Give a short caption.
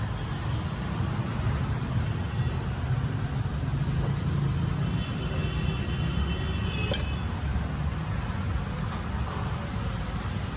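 Road traffic rumbling past.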